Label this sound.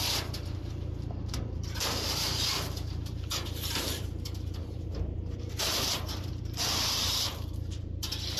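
rake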